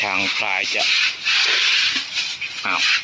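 A brief rustling hiss from Asian elephants, a mother and calf, at a pile of fresh-cut grass, coming between two short remarks by a man.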